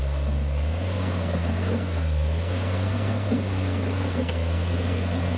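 Off-road Jeep's engine running under load as it crawls up a steep rock slab, the revs rising about half a second in and then wavering up and down.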